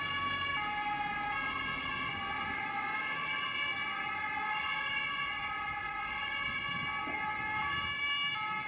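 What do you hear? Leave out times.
German police two-tone siren (Martinshorn) sounding its alternating high-low tones.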